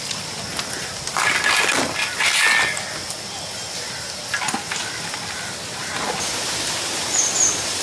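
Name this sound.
outdoor ambience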